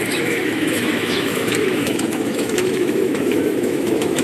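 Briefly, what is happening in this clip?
A flock of domestic gola pigeons cooing: a steady low chorus of many overlapping coos, with a few faint higher chirps above it.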